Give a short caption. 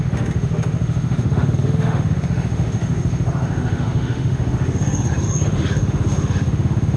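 Steady, loud low engine drone, like a small engine idling, running unchanged throughout, with people talking in the background.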